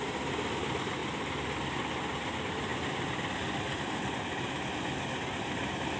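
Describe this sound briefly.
Malkit combine harvester's diesel engine running steadily while its unloading auger pours rice grain into a tractor trolley.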